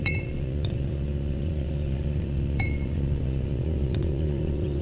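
A metal spoon clinking a few times against a coffee jar and a mug as instant coffee is spooned out; two of the clinks ring briefly. A steady low rumble runs underneath.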